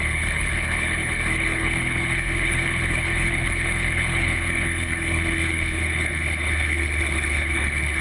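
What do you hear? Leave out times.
Motorcycle engine running at road speed, mixed with wind noise on the bike-mounted camera's microphone.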